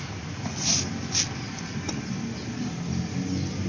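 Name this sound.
cleaver chopping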